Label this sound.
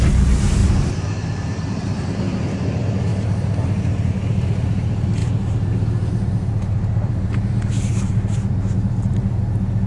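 car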